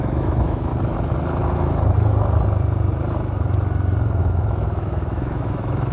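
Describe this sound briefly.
Royal Enfield Himalayan's single-cylinder engine running steadily as the motorcycle rides over a dirt track.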